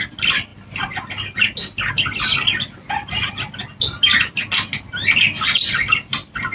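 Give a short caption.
Budgerigars chattering: an unbroken, irregular run of short chirps and warbling notes.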